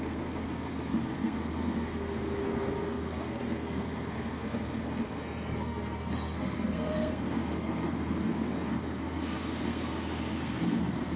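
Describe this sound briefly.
Cummins ISC inline-six diesel engine of a 1999 NovaBus RTS transit bus, heard on board while the bus is moving.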